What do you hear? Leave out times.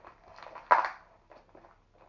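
Plastic parcel wrapping crinkling and rustling as it is cut and pulled open, in about five short bursts, two of them with a sharp crackle.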